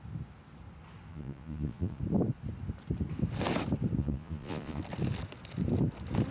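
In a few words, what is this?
wind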